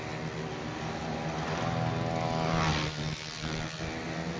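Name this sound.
engine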